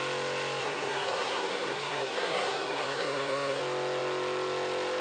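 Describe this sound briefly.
Mud bog truck's engine running hard at high revs as it churns through the mud pit. The pitch holds high and steady.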